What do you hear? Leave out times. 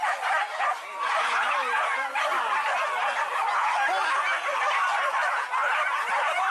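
A pack of hunting dogs barking and yelping together without pause, many voices overlapping: the dogs giving tongue as they run after wild boar.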